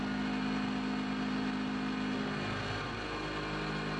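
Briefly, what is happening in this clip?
CNC mill's end mill cutting an aluminium block, the spindle and cut giving a steady whine over the hiss of mist coolant.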